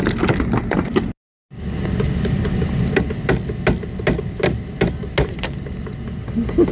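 Hand ice scraper scraping a crust of ice off a car windshield, crunching and crackling. After a brief dropout, it chips ice off a frozen side mirror in a string of sharp cracks, about three a second.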